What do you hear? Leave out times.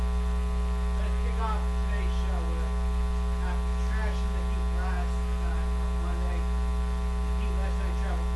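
Steady electrical mains hum with its overtones, with faint, indistinct talking underneath.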